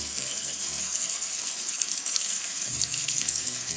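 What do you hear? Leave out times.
Bathroom faucet running steadily into a sink, a constant splashing hiss as hands are washed under the stream.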